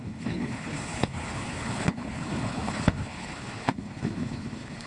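Aerial firework shells bursting: a series of sharp bangs, about seven, roughly one a second and irregularly spaced, with two close together near the end, over a steady rushing background.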